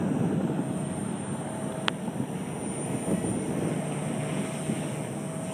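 250-size RC helicopter in flight: a steady high whine from its motor and rotor, over wind rumbling on the microphone. One sharp click about one and a half seconds in.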